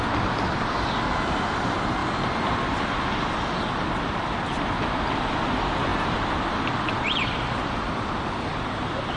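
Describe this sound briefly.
Steady city street traffic noise from cars driving along a multi-lane road.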